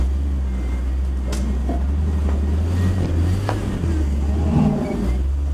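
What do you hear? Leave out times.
Jeep Cherokee's engine running at low speed as it crawls along a rocky trail, a steady low drone.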